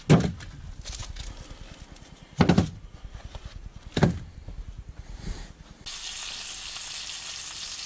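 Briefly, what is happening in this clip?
Split firewood pieces knocked down one by one into a wooden wood box.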